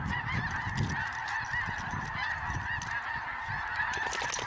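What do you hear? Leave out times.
A large flock of snow geese calling all at once: a dense, unbroken chorus of high, yelping honks.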